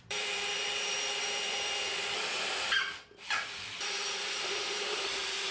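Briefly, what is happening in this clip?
Two sharp hammer knocks on a pin punch.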